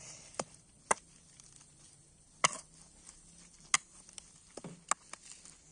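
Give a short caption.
Metal potato masher mashing boiled potatoes in a ceramic bowl.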